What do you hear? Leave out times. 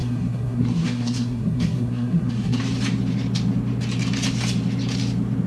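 Paper cutouts being handled, peeled and folded, giving repeated irregular crinkling and rustling over a steady low hum.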